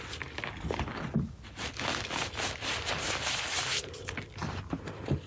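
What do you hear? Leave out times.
Blocks of gym chalk (magnesium carbonate) being crushed and crumbled by hand into powder: dry crunching and crackling in irregular clusters, with softer squeezing of loose powder between.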